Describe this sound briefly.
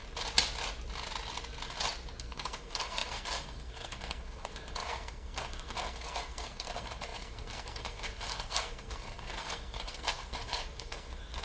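Plastic Rubik's-type puzzle cube being turned quickly by hand: a steady run of small, irregular plastic clicks and clacks as the layers snap round.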